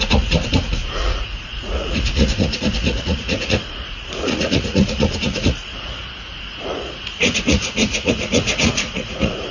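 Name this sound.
scratchcard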